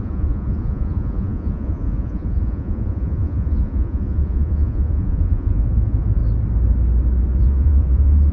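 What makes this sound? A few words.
rumble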